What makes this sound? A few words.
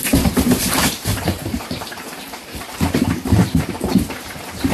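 kitten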